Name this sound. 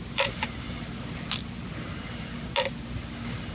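ticks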